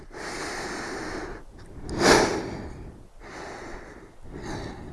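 A person breathing heavily right against a microphone tucked inside a helmet: about four long, loud, airy breaths, with a sharper, louder one about two seconds in.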